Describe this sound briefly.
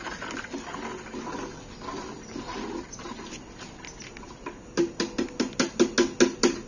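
A stick stirring dissolved chlorine in a small plastic bucket of water. Quiet sloshing and clatter give way to a quick run of about a dozen knocks against the bucket.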